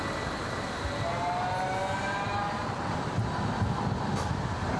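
Low-floor electric tram passing on street track: its electric drive gives a rising whine in the first few seconds, then the rumble of wheels on rails grows as the cars pass close, with a few sharp clicks near the end.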